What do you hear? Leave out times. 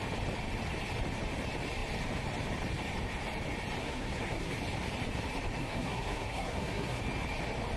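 Steady rolling noise of a moving express passenger train's coach wheels on the rails, heard at speed from the coach doorway.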